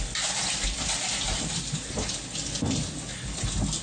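Water running from a kitchen faucet for about the first second and a half, then fading out. About three seconds in comes a single sharp knock, with a few light clicks from things being handled on the counter.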